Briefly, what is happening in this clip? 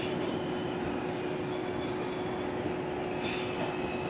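Bombardier R142 subway car running through a tunnel, heard from inside: a steady rumble with a constant hum, wheels squealing in several stretches, and scattered clicks from wheels over rail joints.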